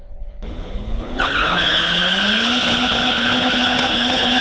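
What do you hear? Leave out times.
Toyota Starlet hatchback doing a burnout.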